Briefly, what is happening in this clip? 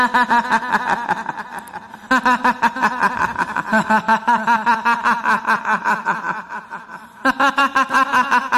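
A ghostly high-pitched cackling laugh.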